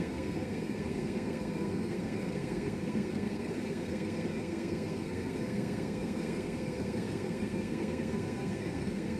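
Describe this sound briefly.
Handheld gas torch burning with a steady, unbroken rushing noise, its flame held on an aluminium drink can.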